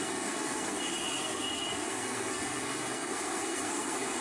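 Steady background hum with no distinct events, with a faint high tone about a second in.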